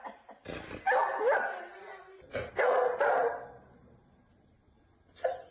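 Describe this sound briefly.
Beagle barking: loud barks in irregular groups, some drawn out with a rising pitch, with short pauses between the groups.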